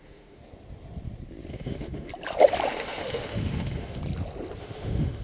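Sharp splash of water about two seconds in as a released trout bolts away through shallow creek water, followed by continued splashing and sloshing.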